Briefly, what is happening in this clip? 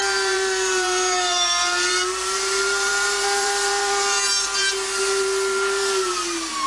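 Table-mounted router running with a loud, steady high whine as a cutting board's edge is fed past a roundover bit, the pitch sagging slightly under the cut.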